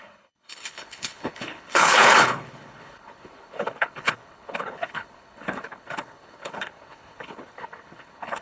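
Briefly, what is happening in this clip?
Cordless drill driving a row of meshing steel gears that turn the barbecue skewers.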